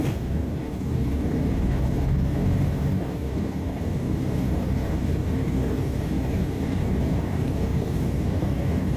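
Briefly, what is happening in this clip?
Mercedes-Benz O305 city bus heard from inside the cabin while under way: the diesel engine runs steadily.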